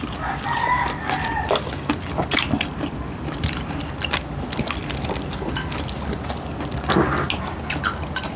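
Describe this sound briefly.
Close-miked eating sounds: scattered crunches, clicks and chewing as crispy sisig and fried fish are eaten by hand.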